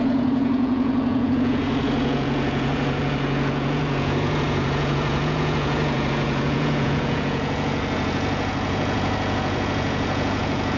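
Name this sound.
boat engine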